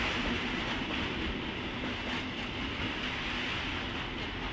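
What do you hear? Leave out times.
Long freight train of container and open wagons rolling past behind an electric locomotive.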